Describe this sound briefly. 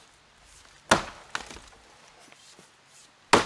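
Rinaldi Calabria 700 g axe chopping into a felled branch.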